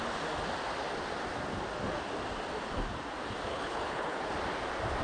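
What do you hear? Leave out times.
Small sea waves breaking and washing up a sandy beach in a steady surf, with wind buffeting the microphone.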